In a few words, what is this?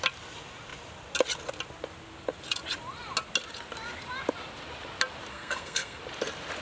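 ladle and pot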